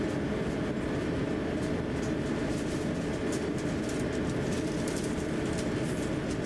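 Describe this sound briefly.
Cabin noise of an Airbus A350-900 taxiing: a steady low rumble from its Rolls-Royce Trent XWB engines at taxi power and the rolling airframe, with a few faint steady hums.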